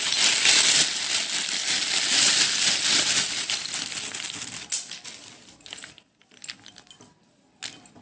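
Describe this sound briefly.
Hard slate pieces clattering and clinking as a bagful is tipped out onto a heap.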